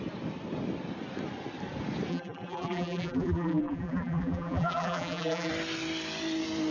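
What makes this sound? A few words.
drift car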